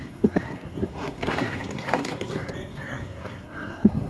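Washed button mushrooms being handled on a metal tray, with a few sharp knocks, while an animal, likely a bird, gives short repeated calls in the background.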